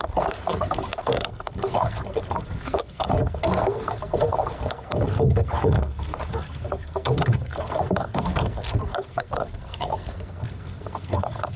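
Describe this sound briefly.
Small outrigger boat rocking on choppy sea: water slapping against the hull, wind on the microphone, and irregular knocks from the boat and gear while a fish is reeled up.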